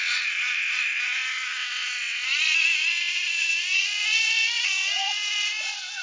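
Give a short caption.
HPI F4.6 two-stroke nitro engine of a Traxxas T-Maxx monster truck idling with a buzzy rattle.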